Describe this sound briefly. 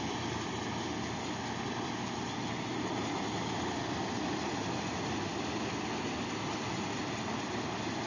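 Elevator-type maize thresher running steadily: a loud, continuous mechanical din with an engine hum underneath, holding the same level throughout.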